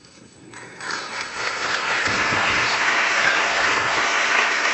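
Audience applauding, with the panelists on stage joining in; the clapping starts about a second in, builds, then holds steady.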